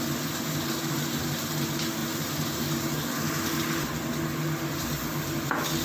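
Steady hiss with a faint low hum under it, and one light knock about five and a half seconds in as a plastic sauce bottle is set down on the wooden table.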